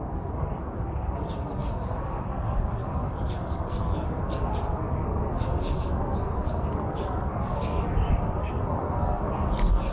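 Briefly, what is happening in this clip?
Birds chirping in short, scattered calls over a steady low rush of outdoor noise.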